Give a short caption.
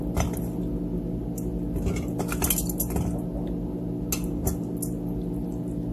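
Metal spatula clinking and scraping against a glass baking dish while fried bread is pressed into sugar syrup, a scatter of light clicks with a few soft squishes. A steady low hum runs underneath.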